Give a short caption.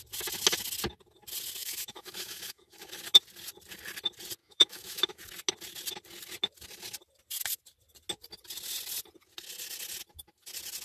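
Hand sanding small mahogany pieces with folded sandpaper: a run of short back-and-forth rubbing strokes with brief pauses, and now and then a light click or knock as a piece is handled.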